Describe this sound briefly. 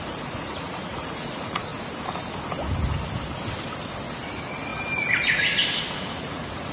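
Steady, high-pitched insect chorus.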